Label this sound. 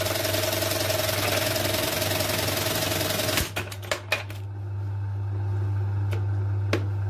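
buttonhole machine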